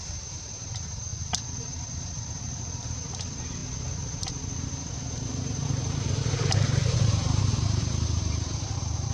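Low engine-like rumble of a passing motor vehicle, swelling to a peak about six and a half seconds in and fading near the end, over a steady thin high whine and a few faint clicks.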